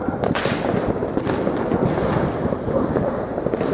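Many firecrackers and fireworks going off together in a dense, continuous crackle of overlapping pops and bangs.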